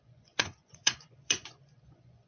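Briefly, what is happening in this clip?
Eating sounds close to the microphone.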